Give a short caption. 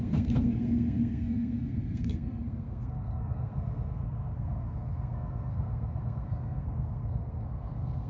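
A diesel train passing close by.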